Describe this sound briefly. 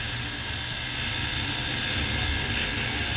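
Suzuki GN 125's single-cylinder four-stroke engine running hard on the highway, pulling toward top speed.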